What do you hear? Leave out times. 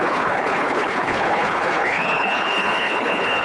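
A large crowd clapping steadily throughout, with cheers and raised voices rising above it now and then.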